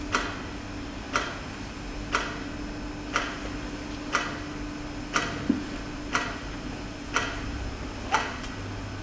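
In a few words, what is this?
ticking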